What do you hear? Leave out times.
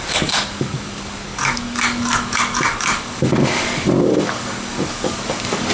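Ceiling fan pull-chain switches clicking and the chains rattling as they are pulled, with a couple of duller knocks. A steady low hum from the fan motor sets in as the blades start to turn.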